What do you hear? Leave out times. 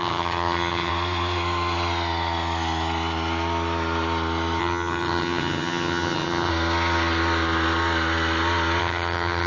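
Minos walk-behind rotary tiller's small air-cooled Campeon engine running steadily under load as its tines churn dry, stony soil.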